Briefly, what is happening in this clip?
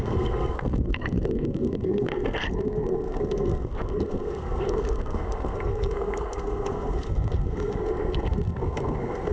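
Underwater water noise: a steady low rumble with gurgling and scattered small clicks as the camera moves through the water.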